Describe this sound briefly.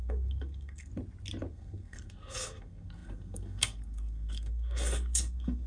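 Close-miked chewing of fried fish eaten by hand: irregular crunches and wet mouth clicks.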